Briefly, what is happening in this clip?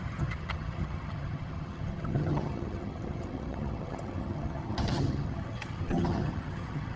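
Skatepark sounds: a few sharp clacks of skateboards striking the concrete.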